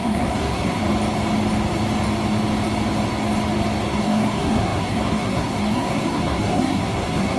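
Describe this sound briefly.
Leblond Regal Servo Shift engine lathe spindle coasting down.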